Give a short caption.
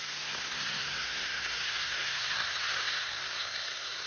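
Saker 20-volt cordless mini chainsaw running steadily under load, its chain cutting through a tree trunk nearly four inches thick.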